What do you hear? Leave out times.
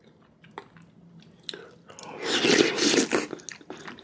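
Close-up eating sounds of spicy ramyeon.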